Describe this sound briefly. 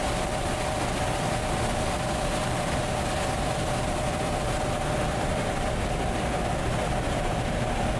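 Water churning and rushing out below a hydroelectric dam as a loud, steady roar.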